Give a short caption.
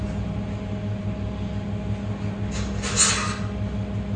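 Black rubber glazing gasket being pressed and worked into the channel of an aluminium window frame around a glass pane.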